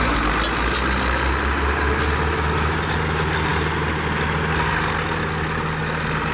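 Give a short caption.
Zetor tractor diesel engines running, mostly steady at idle.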